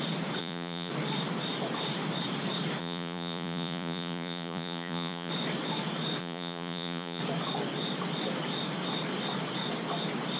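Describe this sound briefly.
Steady rainfall, an even hiss with scattered ticks of single drops. Over it, a high chirp repeats at an even pace without stopping.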